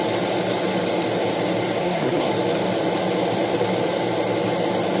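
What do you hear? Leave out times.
Prawns frying in hot oil in a wok: a steady sizzle over a constant hum, with no change in level.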